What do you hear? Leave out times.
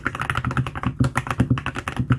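Fast, continuous typing on a TK68 mechanical keyboard with Gateron Silver linear switches, foam- and tape-modded, with ASA-profile keycaps.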